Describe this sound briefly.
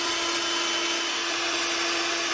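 Bee vacuum running steadily, a motor hum with a constant pitch and a few brief dips in loudness, as its PVC nozzle sucks honey bees off their comb during a colony removal.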